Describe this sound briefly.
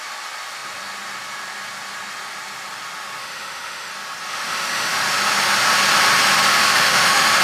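An electric grinder with a small mounted stone spinning fast and grinding the inside of the jaws of a Pratt Burnerd 3-jaw chuck turning on a Myford ML7 lathe, to take the bell-mouthed wear out of the jaws.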